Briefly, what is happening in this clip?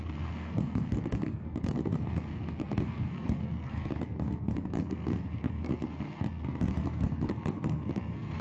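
Aerial fireworks going off in quick succession, a dense, unbroken run of bangs and crackles from many shells bursting at once.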